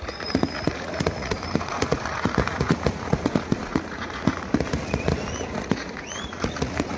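Vedikkettu fireworks display: a rapid, irregular string of bangs and crackles from aerial shells bursting and charges launching from the ground. A few short high whistles rise over the bangs.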